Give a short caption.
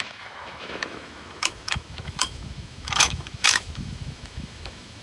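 A single shot from an Uberti 1873 Winchester short lever-action rifle firing .357 Magnum, with a short ringing echo.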